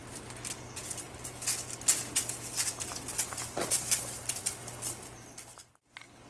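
Irregular light footsteps, with faint scuffs and ticks on a hard surface over a low steady hum. The sound drops out briefly about six seconds in.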